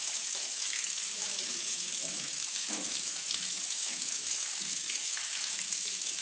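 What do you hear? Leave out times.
Water running and dripping down cave rock: a steady splashing hiss with scattered drip sounds throughout.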